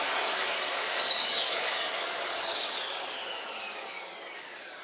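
Chop saw with a regular 60-tooth blade cutting through a metal trolling-motor support pole, a steady grinding cut. About two seconds in the cut ends, and the blade's whine falls steadily as it spins down.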